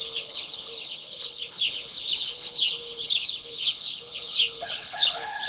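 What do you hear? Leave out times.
Dawn countryside ambience: dense, continuous high chirping of many small birds.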